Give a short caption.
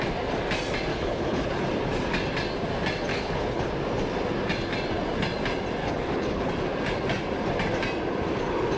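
Passenger coaches of a long train rolling past close by, wheels clattering over rail joints in regular clusters of clicks over a steady rumble.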